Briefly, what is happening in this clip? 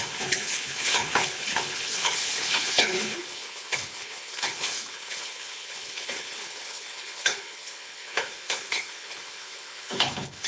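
Beef shanks sizzling in hot oil in a stainless steel pot.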